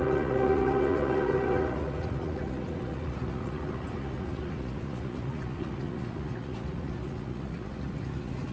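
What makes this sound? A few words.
train horn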